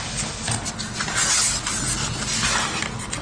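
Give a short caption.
Backing paper being peeled off a strip of Toyota aluminium tape.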